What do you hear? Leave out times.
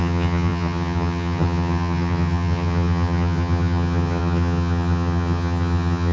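Fire truck engines running, a steady low engine drone that does not change.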